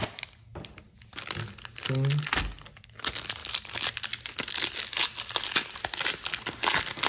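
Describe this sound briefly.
Foil trading-card packs and box wrapping being torn open and crinkled by hand.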